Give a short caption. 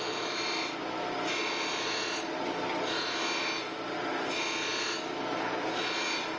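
Surface grinder's abrasive wheel grinding the brazed-on face of a brake valve part flat, over the steady hum of the wheel spindle. The grinding comes and goes in repeated passes as the table carries the part back and forth under the wheel.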